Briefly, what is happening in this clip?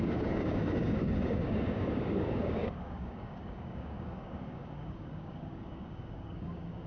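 Amtrak passenger train's stainless-steel coaches passing at speed, wheels clattering over the rails with many sharp clacks.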